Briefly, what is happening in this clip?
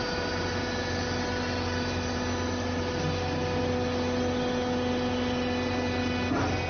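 Hydraulic pump and electric motor of a vertical clothing baler running with a steady hum while the ram presses a load of used clothes down.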